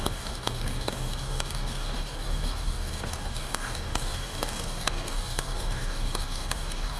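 Crackling static: irregular sharp clicks over a steady low hum and hiss.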